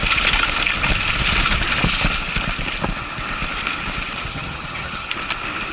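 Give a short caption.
Mountain bike descending a dirt singletrack, heard from the bike: a continuous rush of wind and tyre noise on dirt, with scattered small rattles and knocks.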